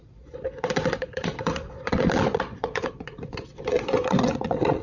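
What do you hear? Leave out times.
Hands working a cardboard watch box and its clear plastic sleeve: irregular rustling, scraping and sharp clicks as the box is opened.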